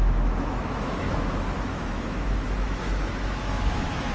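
Steady road traffic noise: a low rumble with a hiss of vehicles on the street, slightly louder at the start.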